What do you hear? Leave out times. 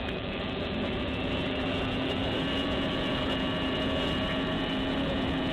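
Inside the cabin of a CRJ-200 regional jet: its rear-mounted General Electric CF34 turbofans spool up to takeoff thrust.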